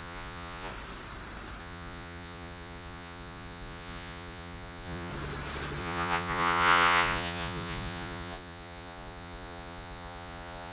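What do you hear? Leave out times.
Night insects singing in one unbroken high-pitched drone, with a few brief clicks and rustles as fuel and paper are handled and lit in a steel fire pit.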